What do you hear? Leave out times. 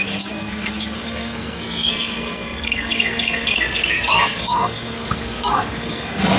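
Birds chirping and singing in repeated short phrases over a faint, steady hum.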